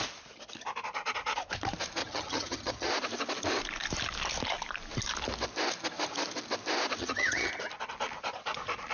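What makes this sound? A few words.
dog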